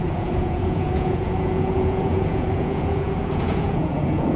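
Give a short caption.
Cabin sound of a Prague tram on the move.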